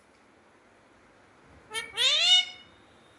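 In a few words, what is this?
parakeet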